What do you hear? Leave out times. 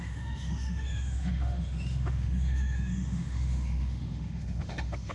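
Sweater 5K gamefowl rooster and Yellow Leg Hatch pullets clucking and calling, with crowing.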